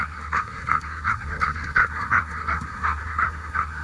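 A dog panting quickly and evenly, about three breaths a second.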